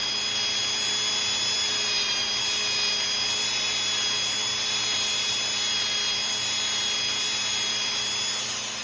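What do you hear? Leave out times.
Motor-driven spindle turning a white plastic slug, with a rotary tool's cut-off disc held against it, both motors whining steadily with several high tones.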